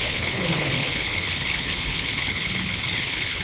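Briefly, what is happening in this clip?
Road bike drivetrain spinning in a workstand: the chain whirs steadily over the Shimano 105 cassette as the cranks are turned.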